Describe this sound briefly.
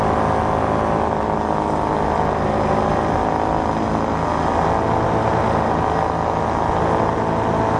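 Paramotor engine and propeller running steadily in flight, its pitch wavering up and down with throttle.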